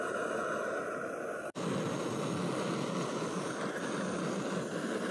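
BRS-3000T canister gas stove burning under a titanium pot of water, a steady rushing burner sound. The strong flame is the sign of a full gas canister. The sound cuts out for an instant about one and a half seconds in.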